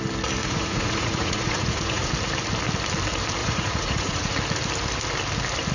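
Pork Bicol Express in coconut milk simmering and sizzling in a frying pan: a faint, steady bubbling crackle with scattered sharp pops. The coconut sauce has cooked down until the oil separates.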